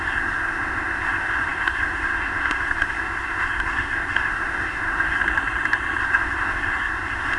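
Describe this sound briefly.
An engine running steadily close to the microphone, a loud, unbroken drone with a low rumble and a few faint ticks.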